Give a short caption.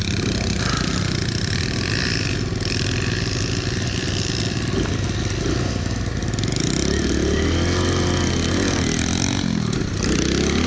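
Kawasaki KLX mini dirt bike's small four-stroke single engine heard on board while riding, revving up and falling back again and again, its pitch rising and dropping many times.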